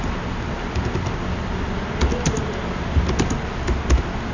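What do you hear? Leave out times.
Typing on a computer keyboard.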